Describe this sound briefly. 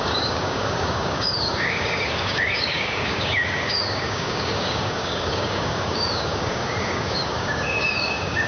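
Steady rush of a waterfall with many birds singing over it: short chirps and a few held whistling notes throughout.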